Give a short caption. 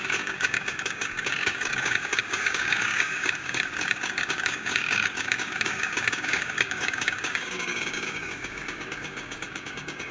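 Several vintage motocross motorcycle engines running together, the nearest one revving close to the microphone.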